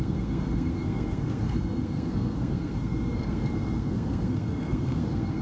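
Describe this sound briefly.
Boeing 737-300 cabin noise heard beside the engine on approach.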